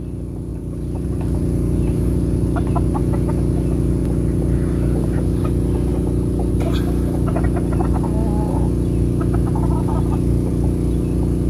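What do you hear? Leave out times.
Asil–Sonatol gamecock giving faint, scattered clucks over a steady low hum.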